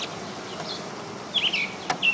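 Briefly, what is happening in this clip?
Honeybees buzzing steadily, kind of loud, around a hive that has just been opened and smoked.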